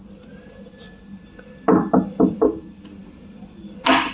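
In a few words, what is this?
door knock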